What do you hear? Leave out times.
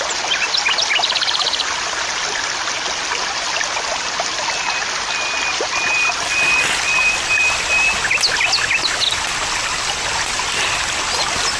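Steady wash of running water in the forest.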